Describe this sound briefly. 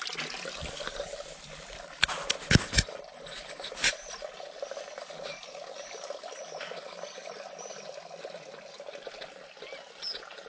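Water trickling and splashing at a small garden pond, with sharp knocks and rustles from the camera being moved.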